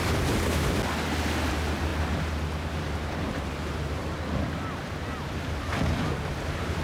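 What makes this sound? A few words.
waves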